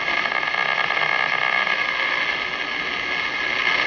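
Static and hiss from the loudspeaker of a Zenith 6S527 tube radio as its dial is tuned, with a spell of crackling from about half a second to two seconds in. The set is running at reduced voltage through a dim-bulb tester.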